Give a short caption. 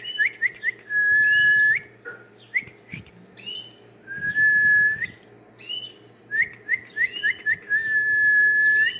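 Male cockatiel whistling a repeated tune: a quick run of short rising notes.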